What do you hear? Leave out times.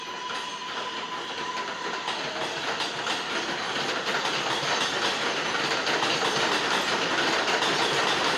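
New York City Subway train on elevated steel track.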